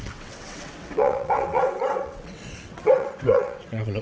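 A dog barking: a quick run of short, pitched barks about a second in, then two more near the end.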